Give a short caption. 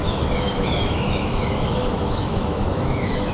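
Birds calling.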